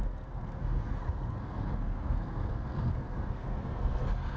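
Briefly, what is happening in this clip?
A car driving slowly, heard from inside the cabin: a steady low engine and road rumble with tyre noise.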